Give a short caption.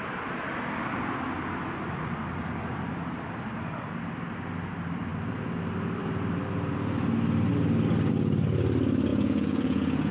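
A road vehicle driving past.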